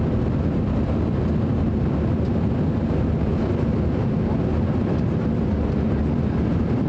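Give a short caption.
Steady engine and airflow noise inside the cabin of a jet airliner climbing out after takeoff, a loud, even low rumble.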